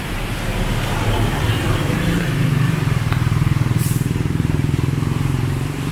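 An SUV drives past close by on a wet road. Its engine hum and tyre noise build, are loudest about three and a half seconds in, and fade by the end, with a motorcycle following just behind and steady rain in the background.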